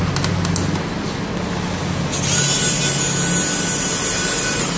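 Electric precision screwdriver whirring as it backs out a laptop back-panel screw: a high, steady whine starts about two seconds in and cuts off near the end, over a low steady hum, with a few light clicks near the start.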